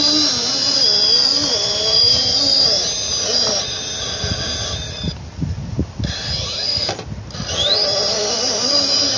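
Brushless motor and gear drivetrain of an RC rock crawler whining as it crawls over boulders, its pitch rising and falling with the throttle, with scattered knocks of tyres and chassis on rock. The whine cuts out briefly twice, about five and a half and about seven seconds in, then rises again as the motor spins back up.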